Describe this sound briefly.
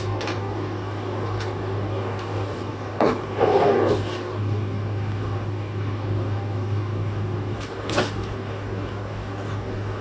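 Kitchen handling sounds with a glass jar of instant coffee on the countertop.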